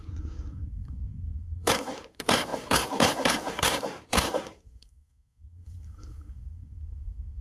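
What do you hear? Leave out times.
Glock 17 9mm pistol being fired.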